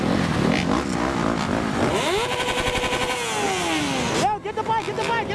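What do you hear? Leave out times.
Many dirt bike, ATV and scooter engines idling and revving together, their notes rising and falling over one another.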